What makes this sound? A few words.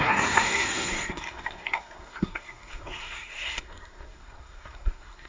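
underwater bubbles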